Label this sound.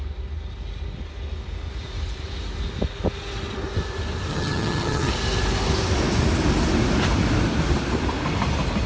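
freight train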